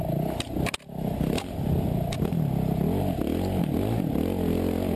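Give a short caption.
Dirt bike engine heard from the bike being ridden, revving up and down as the throttle is worked on a bush trail.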